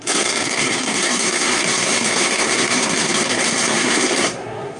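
Wire-feed (MIG) welder arc crackling and buzzing steadily for about four seconds as a weld is laid on a small steel part. The arc starts suddenly and cuts off sharply, and a fainter hum lingers for about half a second after it.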